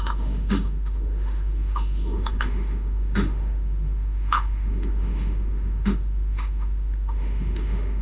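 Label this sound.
carburetor parts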